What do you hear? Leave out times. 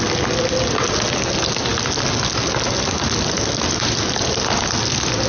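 Dried salted sapsap (ponyfish) frying in hot oil in a pan.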